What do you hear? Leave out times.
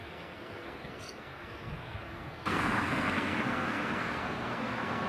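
Jet airliner engine noise at a runway, a steady rushing rumble.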